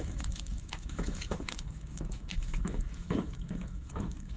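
Wood cooking fire crackling under an iron griddle: irregular sharp clicks and pops, a few of them louder, over a low steady rumble.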